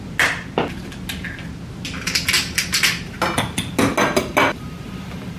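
Kitchen clatter of dishes and cutlery: a couple of separate knocks, then a run of quick clinks and knocks between about one and a half and four and a half seconds in, as breakfast is made with a toaster, plates, a bowl and a knife.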